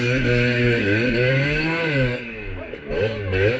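Small motorcycle engine revving hard. Its pitch swells and falls through one long pull, then comes in a few shorter throttle bursts near the end.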